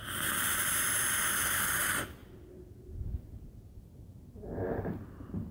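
A vaper taking a long draw of about two seconds through a rebuildable dripping atomizer on a mechanical mod: a steady hiss of air through the atomizer that stops suddenly. About five seconds in comes a softer breathy exhale of the vapor.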